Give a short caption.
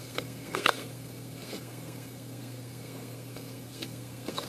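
Stiff photo cards handled and shuffled one at a time: soft paper slides and taps.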